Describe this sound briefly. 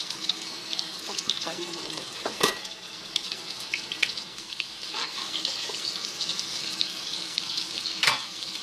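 Chicken and chorizo bilbao boiling in broth in a pan, the liquid bubbling with a steady hiss and scattered sharp pops.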